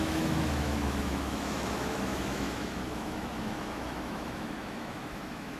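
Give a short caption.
A motor vehicle passing by.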